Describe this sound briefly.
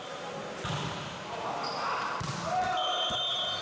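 Indoor volleyball rally heard in a large, echoing hall: ball hits and spectators shouting and cheering.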